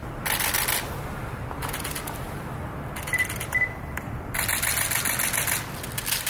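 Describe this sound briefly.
Press photographers' camera shutters firing in rapid bursts of clicks, burst after burst.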